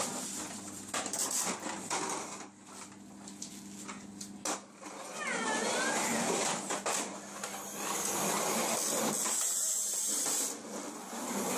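Large plastic toy dump truck handled and pushed along a laminate floor: knocks and clatter of hard plastic, then a rolling rumble of its wheels that swells about seven and a half seconds in.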